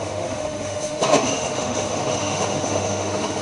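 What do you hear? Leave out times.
Bench drill press running, its freshly changed bit boring through a steel knife blank held in a machine vise.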